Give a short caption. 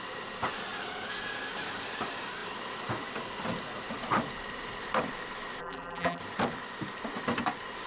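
Wooden beehive frames knocking and clacking against the hive boxes as they are lifted out and brushed free of bees: a dozen or so irregular knocks, with the steady hum of bees behind.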